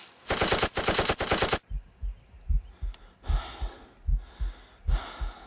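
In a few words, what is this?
machine gun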